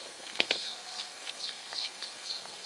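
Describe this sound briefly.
Gascon hound puppies eating together on a concrete floor: irregular wet smacking and crunching clicks of chewing, with small high chirps scattered throughout.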